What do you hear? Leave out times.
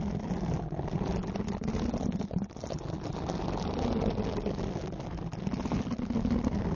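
Silicone exfoliating scrubber rubbed against the ASMR microphones in slow, repeated strokes, a dense continuous rubbing noise that swells and eases with each stroke.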